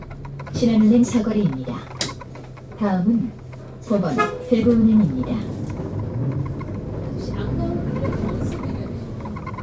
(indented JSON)
{
  "title": "Gyeongju-si, South Korea - Bus ride",
  "date": "2016-10-06 14:30:00",
  "description": "Public bus ride in Gyeongju City",
  "latitude": "35.84",
  "longitude": "129.21",
  "altitude": "39",
  "timezone": "Asia/Seoul"
}